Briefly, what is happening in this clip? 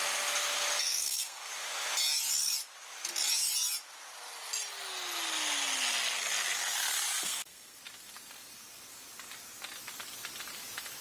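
A handheld grinder with a sanding disc works an outboard propeller in repeated bursts.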